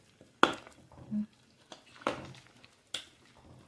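A ceramic soup spoon stirring soup in an enamelled pot, clinking against the pot three times, the first clink, a little over half a second in, the loudest.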